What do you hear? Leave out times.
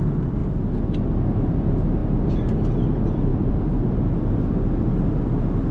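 Airbus A330-900neo cabin noise at cruise: a steady, even rush of airflow and engine drone heard from an economy seat.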